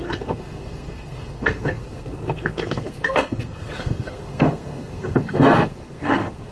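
Irregular small clicks, knocks and rustles of dollhouse toys and furniture being handled and moved about.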